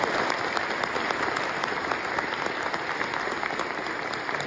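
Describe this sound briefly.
Wedding congregation applauding and cheering, a dense patter of many hands clapping.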